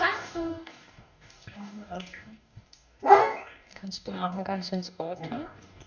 Hoetmar, Germany - Sounds of a new home...